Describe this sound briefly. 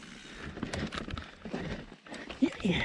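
Mountain bike rolling down a dirt singletrack: a steady rumble of tyres and wind on the microphone.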